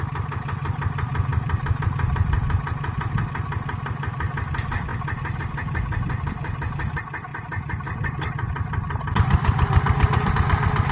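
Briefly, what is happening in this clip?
Kubota ZT140 single-cylinder diesel engine of a two-wheel walking tractor, chugging steadily with an even run of firing pulses as it pulls a plough through the soil.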